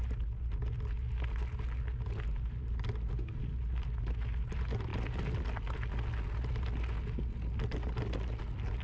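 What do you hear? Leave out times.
Steady low rumble of wind buffeting the microphone, with a constant crackle and scattered clicks.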